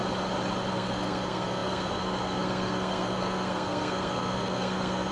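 Steady electrical or mechanical background hum, a low droning tone with a faint hiss over it and no change.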